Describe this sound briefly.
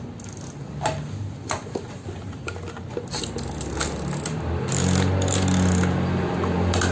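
Irregular small mechanical clicks and taps from hands handling a Mamiya C33 Professional twin-lens reflex camera.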